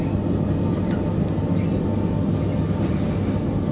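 Interior sound of a Stockholm Metro C20 train car running on the rails into a station: a steady rumble with a faint steady whine, broken by a few brief high ticks.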